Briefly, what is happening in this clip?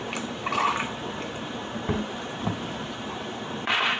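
Cooking oil poured from a drinking glass into a glass blender jug.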